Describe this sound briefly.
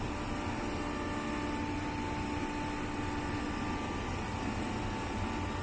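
Steady, loud din of running machinery in a ship's pump room, pumps and a compressor.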